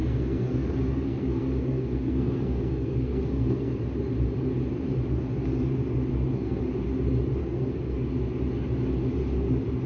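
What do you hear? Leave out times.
An airliner's engines heard from inside the cabin while taxiing: a steady drone with several steady low hums that holds at one level.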